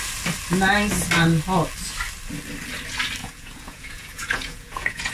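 Blended tomato sizzling in a hot pot, with scattered small crackles and pops. A brief voice sound about half a second in.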